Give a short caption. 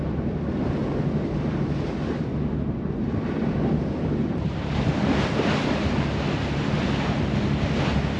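Motor boat under way: rushing bow wake and spray along the hull, with wind buffeting the microphone and a steady low engine hum underneath.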